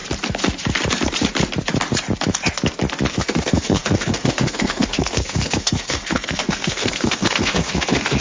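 Rapid, even clicking clatter, about six clicks a second, held steady throughout.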